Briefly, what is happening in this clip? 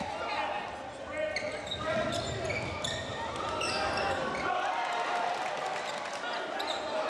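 Basketball being dribbled and bounced on a hardwood gym floor during live play, with players and spectators calling and shouting over it in a gymnasium.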